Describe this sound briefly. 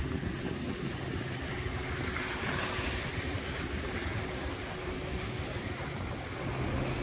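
Steady low motor hum over a wash of wind and water noise.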